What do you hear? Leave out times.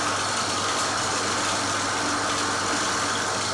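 Meat bowl cutter (Kutter) running steadily, its rotating knives chopping beef, bacon and ice into a fine Leberkäse batter.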